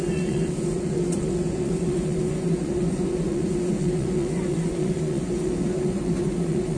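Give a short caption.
Jet airliner engine and cabin noise heard from a window seat over the wing.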